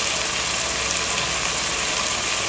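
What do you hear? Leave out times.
Chicken pieces and masala frying in ghee in a steel pot, a steady sizzle.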